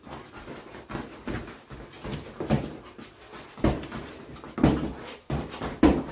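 Boxing gloves smacking against focus mitts during pad work: a run of sharp smacks at an uneven pace, the loudest about three and a half, four and a half and five and a half seconds in.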